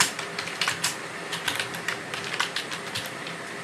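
Computer keyboard being typed on: irregular, scattered key clicks.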